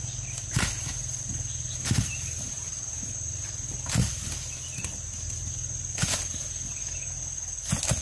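Fresh round fruits dropping from the tree and thudding onto grassy ground, about six or seven thumps a second or two apart, two of them in quick succession near the end. A steady high insect drone runs underneath.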